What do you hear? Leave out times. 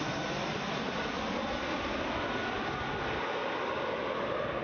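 Airbus A320-200 airliner's twin jet engines on landing approach, passing low overhead.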